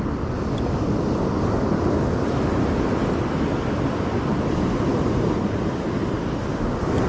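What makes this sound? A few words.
ocean surf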